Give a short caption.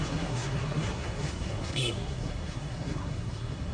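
Diesel engine of a heavily loaded cargo truck running as it pulls slowly through a soft mud road, a steady low rumble that eases off slightly as the truck moves away.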